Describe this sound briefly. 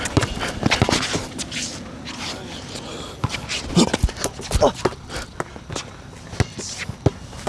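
Basketball bouncing on an outdoor hard court during one-on-one play: many sharp bounces at an uneven pace.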